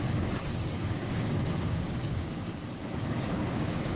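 Belt-driven open reciprocating refrigeration compressor and its electric drive motor running, a steady mechanical hum and rush with no pauses.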